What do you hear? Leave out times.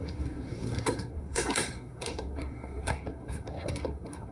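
Socket ratchet clicking rapidly as bolts are run down into an aluminium transmission casing.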